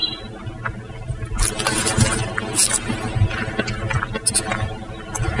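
Footsteps on a gravel path with a few sharp clicks, the loudest about two and a half seconds in.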